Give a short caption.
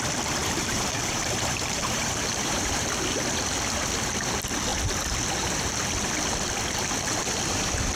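Small snow-melt brook babbling over gravel.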